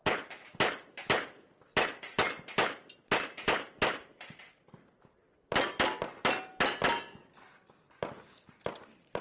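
Glock 34 9mm pistol fired in fast strings, its shots mixed with the clang and ring of steel target plates being hit. A long run of shots and hits is followed, after a pause of about a second and a half, by a shorter quick run, then by fainter, spaced reports about every half second.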